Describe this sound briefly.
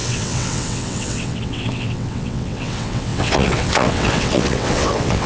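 Steady low room hum.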